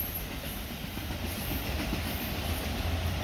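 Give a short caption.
Autorack freight cars of a long freight train rolling steadily past, with the noise of steel wheels running on the rails.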